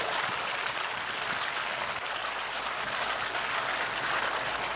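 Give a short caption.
Suzuki SJ410 4x4 driving slowly through snowy, muddy ruts: a steady rushing hiss of wind and tyres in the slush, with the small engine faint underneath.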